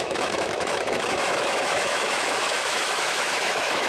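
Fireworks packed into a burning Dussehra effigy going off so densely that, after a few separate cracks at the start, they merge into one loud, steady roar of crackling and hissing.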